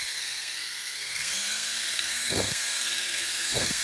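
Cordless drill running, its bit boring out the head of a brass snap set in a vinyl convertible boot to remove a snap put in wrong. The whine rises and brightens about one and a half seconds in, with two short low thuds later on.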